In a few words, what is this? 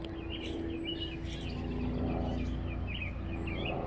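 helicopter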